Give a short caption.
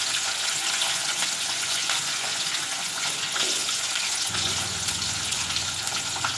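Coriander seeds and cashews crackling in hot oil in a nonstick wok.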